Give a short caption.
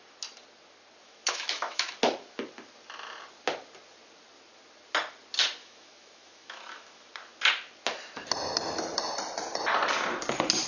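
Chain-reaction machine running: small balls rolling along plastic toy track and dominoes toppling in rapid clattering runs, with many sharp clicks and knocks of small hard objects. The background changes abruptly a few times where separate takes are joined.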